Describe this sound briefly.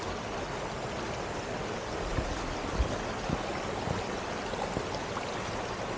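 Shallow mountain stream flowing over rocks, a steady babbling rush, with a few short knocks scattered through it.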